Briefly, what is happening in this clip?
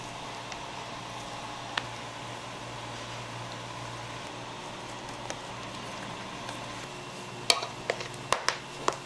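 Steady low mechanical hum of kitchen equipment.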